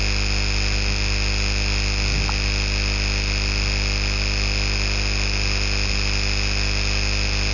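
Steady electrical hum with a thin, steady high-pitched whine: mains-type interference picked up in the recording chain.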